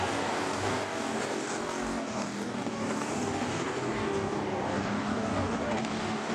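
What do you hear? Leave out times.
Several Bomber-class stock car engines running and revving around a short oval track, their pitch rising and falling as they lap.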